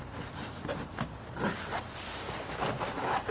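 Light handling sounds: a few small taps and rustling as a thin cable is pressed and worked along a wooden beam.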